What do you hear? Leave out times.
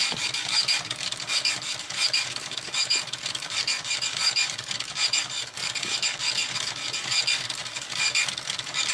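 Epson TM-U220PD impact dot-matrix receipt printer printing: a dense, rapid rasp from the print head in pulsing runs, line after line.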